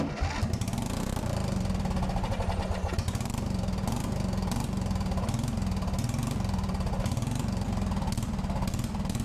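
Riding mower's single air-cooled engine starting suddenly a moment in, then running steadily by itself on fresh gas in the tank.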